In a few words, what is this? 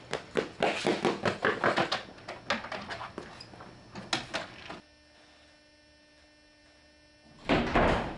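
footsteps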